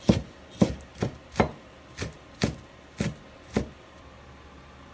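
Chinese cleaver chopping on a wooden cutting board: about eight sharp knocks, roughly two a second, stopping about four seconds in.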